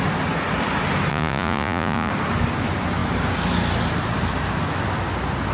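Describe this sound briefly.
City road traffic: engines running steadily.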